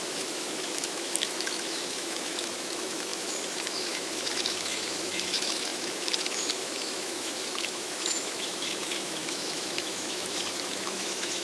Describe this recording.
Very active thatching ant mound, with birds and forest ambience. Ants close-miked with LOM omni capsules, into Tascam DR-680mkII recorder.